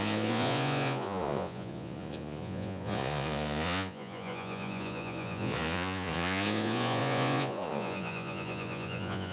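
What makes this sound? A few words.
SUV engine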